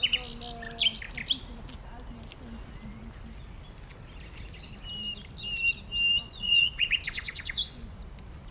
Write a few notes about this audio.
Bird and joggers in the dunes. Recorded with Zoom H2 with additional Sound Professionals SP-TFB-2 binaural microphones.